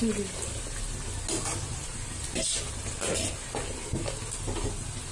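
Cooked basmati rice being tipped into a pan of frying egg, onion and capsicum: a low sizzle, with four sharp knocks against the pan spread over a few seconds.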